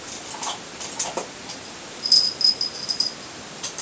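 Hand-held pistol-grip vacuum cupping pump working a clear suction cup on bare skin: a few soft clicks, then about two seconds in a quick run of short high squeaks as the trigger is pumped and air is drawn out of the cup.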